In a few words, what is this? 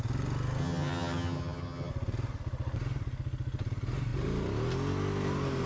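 engine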